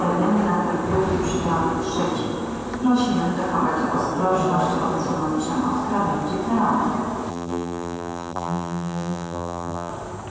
krakow glowny - warten...waiting....esperando..
eingangshalle, dann links abbiegen in den wartesaal
January 2011